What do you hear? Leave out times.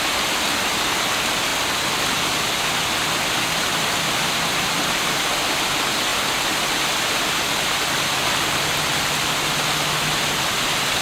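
Small waterfall cascading over boulders: a steady rushing splash of falling water, with a faint low hum coming and going.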